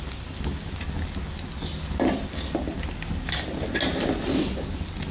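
A spatula stirring cooked biryani rice in a steel pot: soft rustling of the rice with a few knocks and scrapes of the spatula against the pot, the loudest about one and a half seconds in. A low steady hum runs underneath.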